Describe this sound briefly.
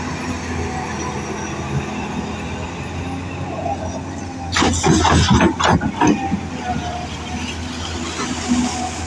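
Hydraulic excavator's diesel engine running while its bucket digs wet mud and water.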